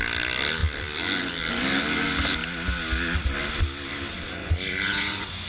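Motocross dirt bike engine heard from the rider's own bike, revving up and falling back again and again as the rider works the throttle and gears around the track. Low thumps of wind buffeting the on-bike camera microphone run under it.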